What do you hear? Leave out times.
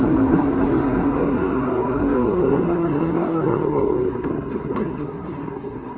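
50cc Dax motorcycle's small single-cylinder engine running under way.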